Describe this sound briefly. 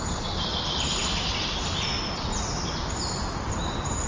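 Several woodland songbirds singing at once over a steady low rushing background.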